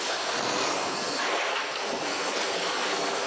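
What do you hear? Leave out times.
Steady, loud machinery noise of a forging shop around a CNC forging hammer, with a few faint knocks and no heavy hammer blows.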